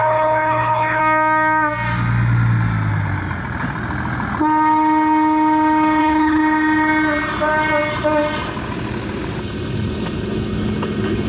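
Horn of PNR 8000-class diesel multiple unit 8002, sounding as it pulls away: a two-second blast, a pause, a longer blast of nearly three seconds, then two short toots. Under it, the low running of the train's diesel engines and the rumble of the cars rolling past close by.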